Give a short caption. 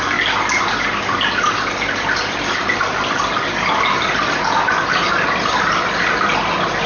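Aquarium filter's return water trickling and splashing steadily into the tank, a constant patter of small drips, over a faint steady hum.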